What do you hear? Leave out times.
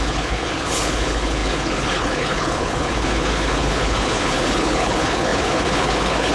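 Triple-headed CC 202 (GE U20C) diesel-electric locomotives running as they approach on a long coal train.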